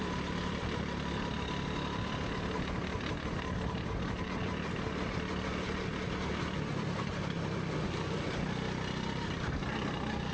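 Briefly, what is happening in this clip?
Go-kart engine running from the driver's seat while lapping, its note rising and falling repeatedly as the kart accelerates out of corners and lifts for the next ones.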